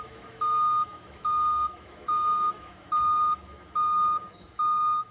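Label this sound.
backup alarm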